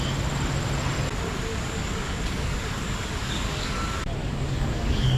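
Outdoor background noise: a steady rushing hiss with a low hum, and a few faint, short, high chirps. The background changes abruptly twice, as at edits.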